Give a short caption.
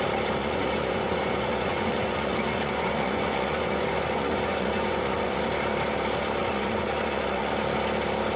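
Small gas engine of a hydraulic log splitter with a 13 gpm two-stage pump, running steadily under load while the ram pushes a large pin oak round through the wedge.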